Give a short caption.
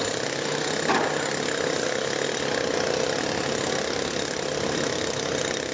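Doosan crawler excavator's diesel engine running under hydraulic load, its note stepping up and down again and again as the boom and bucket dig and swing soil into a dump truck.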